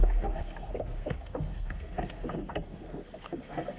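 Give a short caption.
Kayak paddle dipping and splashing in calm water, irregular and continuous, with occasional low bumps.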